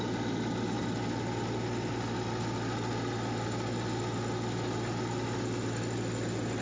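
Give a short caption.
1949 Ferguson TO-20 tractor's four-cylinder Continental engine running steadily at a constant speed while pulling a loaded hayrack wagon, heard close up from the driver's seat.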